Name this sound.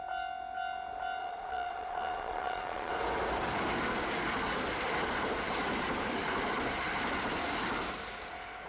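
level crossing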